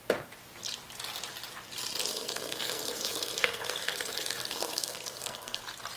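A couple of plastic knocks at the start, then a steady stream of sudsy oven-cleaner solution being poured out of a plastic tub, beginning about two seconds in and stopping near the end.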